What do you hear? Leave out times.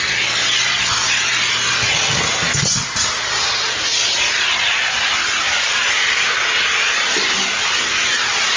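Vapor steam cleaner blowing steam through its hose tool, a loud steady hiss.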